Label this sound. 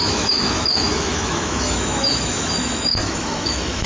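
chirping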